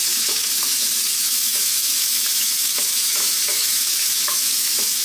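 Sliced onion, ginger and garlic sizzling in hot oil in a wok on high heat, with a few short scrapes of a wooden spatula stirring them.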